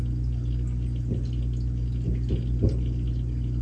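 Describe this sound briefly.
Aquarium pump running with a steady low hum.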